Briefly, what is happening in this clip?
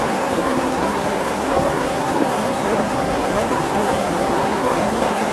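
Fast, turbulent water of the Botan River rushing past the rocks at its bank: a steady, even rush of flowing water with no breaks.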